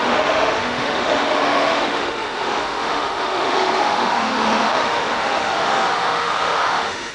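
A hose-fed powered cutting tool working through the sheet metal of a car's roof pillar, running steadily, then cutting off abruptly near the end.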